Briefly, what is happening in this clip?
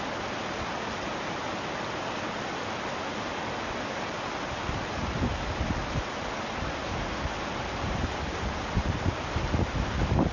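Heavy rain falling steadily, a dense even hiss.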